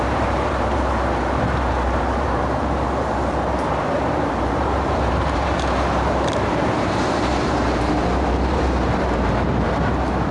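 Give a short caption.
Steady outdoor background noise: a low, even rumble under a hiss of wind on the microphone.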